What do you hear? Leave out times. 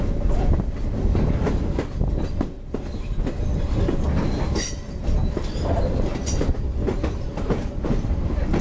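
SuperVia commuter train running at speed, heard from an open window: a steady rumble of wheels on rail with frequent clacks.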